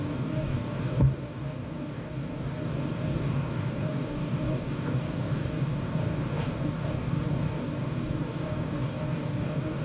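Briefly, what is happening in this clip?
JCB 3DX Super backhoe loader's diesel engine idling steadily.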